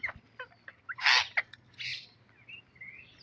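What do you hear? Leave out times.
A flock of rose-ringed parakeets chattering with many short shrill calls.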